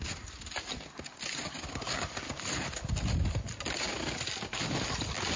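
Snowshoe footsteps crunching in deep snow while a cut young tree is dragged along behind, its trunk and branches scraping and brushing over the snow. The crunches come unevenly and grow louder in the second half.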